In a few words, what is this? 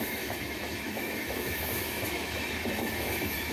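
train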